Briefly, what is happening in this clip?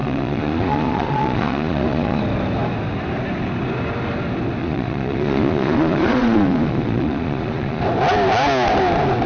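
A pack of motorcycle engines running close together at walking pace, with riders blipping their throttles so the pitch rises and falls.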